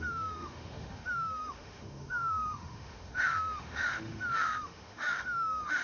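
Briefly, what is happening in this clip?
Crow cawing.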